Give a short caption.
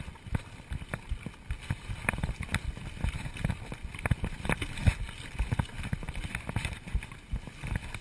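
Mountain bike ridden along a dirt singletrack: tyres rolling over packed dirt and leaf litter with a low rumble, and the bike rattling, with frequent sharp knocks over the bumps.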